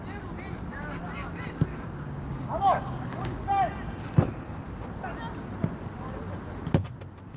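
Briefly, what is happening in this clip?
Shouting voices of players and coaches across a football pitch, with several sharp knocks scattered through.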